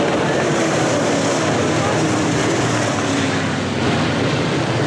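Several UMP dirt-track modified race cars racing, their V8 engines running loud and steady, with pitch rising and falling as cars pass through the turns.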